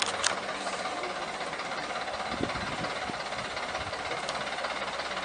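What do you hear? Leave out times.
London Transport RT double-decker bus's diesel engine running steadily at low revs as the bus pulls slowly away.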